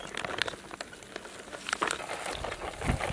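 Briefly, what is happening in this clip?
A clear plastic bag crinkling and rustling as grated cheese is shaken out of it into a stainless-steel bowl, in uneven bursts with small crackles.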